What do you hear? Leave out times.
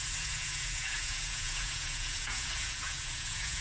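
Haddock fillets and mixed vegetables sizzling in a stainless steel frying pan.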